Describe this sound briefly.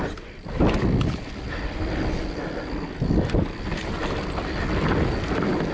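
Mountain bike ridden fast down a dirt trail: steady tyre rumble on packed dirt and wind rushing over the microphone, broken by frequent knocks and rattles as the bike hits bumps.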